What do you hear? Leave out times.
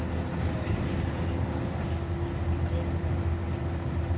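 Scania N113CRB bus's rear-mounted six-cylinder diesel and Voith automatic gearbox heard from inside the saloon while under way: a steady low drone with road noise.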